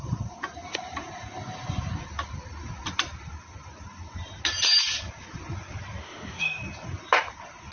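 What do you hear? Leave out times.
Hand tools and small metal engine parts clicking and clinking as a Bajaj Pulsar 150 engine is assembled.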